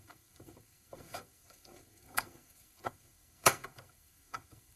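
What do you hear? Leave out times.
Metal telescoping freezer drawer slide clicking and rattling as it is worked into its plastic side rail.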